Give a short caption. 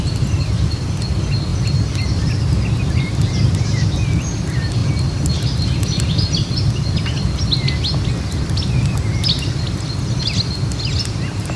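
Autumn ambience.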